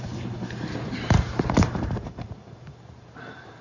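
Two short knocks about half a second apart, a little over a second in, over a faint low hum; after that the sound drops away to near silence.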